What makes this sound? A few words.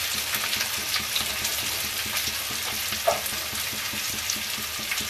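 frying onions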